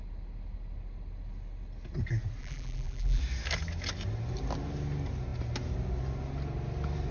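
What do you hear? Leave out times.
Jeep Wrangler engine, heard from inside the cab, idling low and steady.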